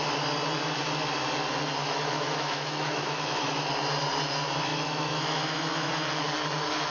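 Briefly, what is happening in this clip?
HexaKopter multirotor drone's six electric motors and propellers running steadily in a hover, heard from on board the craft: a low hum under a high whine that wavers slightly as the motor speeds adjust.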